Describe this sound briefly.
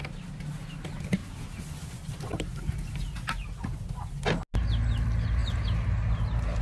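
Chickens clucking while hands mix seasoning into pieces of pig head in a plastic bowl.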